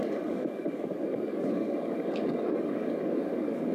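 Steady rushing of a whitewater river's current, with a few faint knocks.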